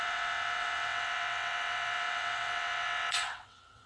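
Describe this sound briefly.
Rozia 70 cordless metal-body hair clipper switched on with a click and running with a steady buzz, its motor at about 6500 RPM.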